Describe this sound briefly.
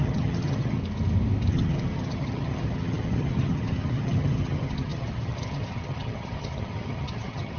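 Steady rain falling, with scattered drops ticking.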